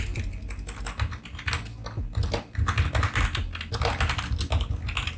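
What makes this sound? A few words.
keyboard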